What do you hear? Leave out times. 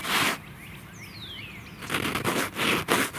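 Hand rubbing a frost-crusted fabric cover, a crisp scratchy rustle in two spells.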